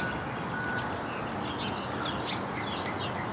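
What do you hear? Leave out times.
Small birds chirping in many short calls over a steady background hum of outdoor noise.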